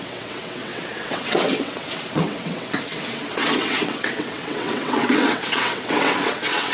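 Scissors hand-cutting a piece of paper: faint, irregular snips and paper rustling, starting about one and a half seconds in.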